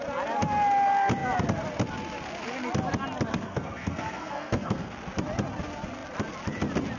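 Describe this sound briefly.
Aerial fireworks going off in quick succession, many sharp bangs and crackles, with the voices of a crowd underneath.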